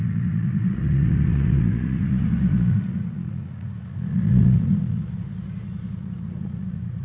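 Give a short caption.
Car engine with a low note as the sedan drives up.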